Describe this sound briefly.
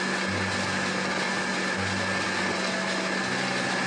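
Motor-driven stirrer of a wood-fired coffee-roasting pan running steadily, churning the roasting beans around the hot pan with a dense rattling hiss.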